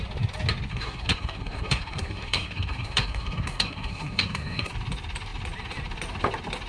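Crane engine running low under sharp knocks that repeat steadily, about three every two seconds.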